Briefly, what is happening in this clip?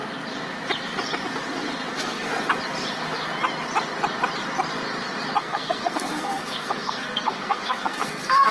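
Phoenix roosters (a long-tailed ornamental breed) crowing.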